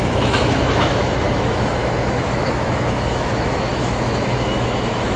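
Steady low engine drone with a constant hum.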